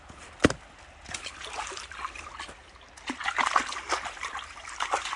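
Dog chewing on a broken wooden stick: a sharp crack about half a second in, then irregular wet crunching and crackling.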